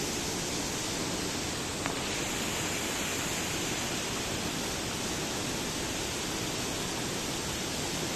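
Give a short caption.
Waterfall: white water pouring steadily over rocks into a pool, an even rushing noise.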